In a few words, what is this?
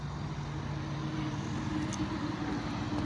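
engine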